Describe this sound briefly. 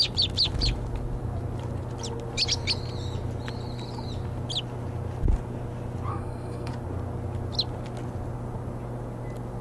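Eurasian tree sparrows chirping while feeding at a tray feeder.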